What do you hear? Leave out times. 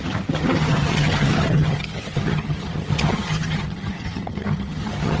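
Rustling and crinkling of a Zpacks Arc Haul backpack's fabric, mesh and webbing being handled and adjusted by hand, with a few sharp knocks.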